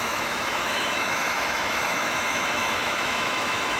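Handheld heat gun running steadily, blowing hot air onto vinyl wrap film to soften it so it shrinks in around a trim corner.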